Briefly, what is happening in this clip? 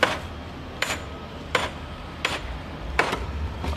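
Hammer blows on porphyry blocks, splitting the stone along its natural veins.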